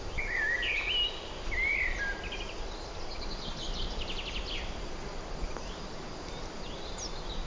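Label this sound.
songbird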